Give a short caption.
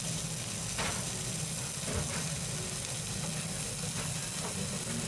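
A slice of breaded wagyu beef cutlet sizzling on a small hot griddle plate heated by a flame beneath.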